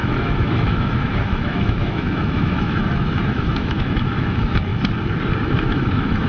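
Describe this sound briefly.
Steady rumble and clatter of an O-gauge model train's wheels rolling on three-rail track, heard close up from a car riding the train.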